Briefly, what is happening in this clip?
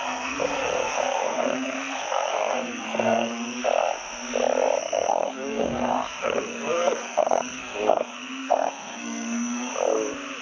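A chorus of many narrow-mouthed frogs (อึ่ง) calling together, their short low croaks repeating and overlapping without pause over a steady high-pitched drone.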